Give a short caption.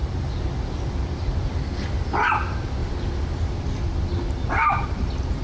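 Small dog barking.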